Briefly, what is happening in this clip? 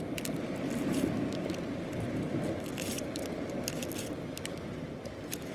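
Steel tweezers clicking and scraping against rock and gooseneck barnacle shells as the barnacles are pried out of a crevice: scattered sharp clicks and scrapes over a steady low rush.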